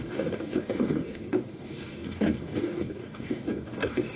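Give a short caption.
Water sloshing against a wooden outrigger boat's hull, with scattered knocks and clicks as a fisherman hauls in a handline by hand.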